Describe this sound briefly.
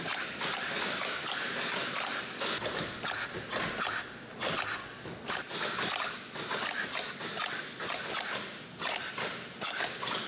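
Production-line machinery in a kimchi factory clattering and rattling without pause, a dense run of rapid clicks.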